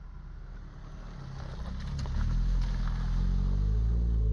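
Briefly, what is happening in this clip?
Vauxhall Astra GTE 16v's 2.0-litre 16-valve four-cylinder engine accelerating hard past, its note climbing, in two runs that each cut off suddenly.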